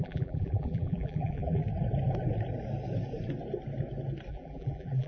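Muffled underwater sound: a low rumble with bubbling from a scuba diver's regulator exhaust, a little louder around the middle.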